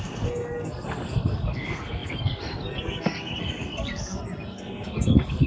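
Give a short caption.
Several songbirds singing and chirping at once: many short, overlapping high calls and trills.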